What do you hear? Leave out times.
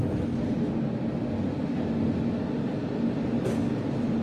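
Diesel railcar running along the line, heard from the cab: a steady engine drone over the rumble and clack of the wheels on the rails.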